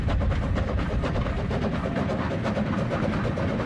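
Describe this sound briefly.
Small steam tank locomotive, a Stroudley 'Terrier', working a short goods train: a rapid, regular beat of exhaust chuffs that grows steadily louder as it approaches.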